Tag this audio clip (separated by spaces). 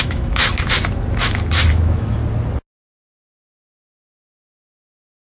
water spray bathroom bath Barber bottle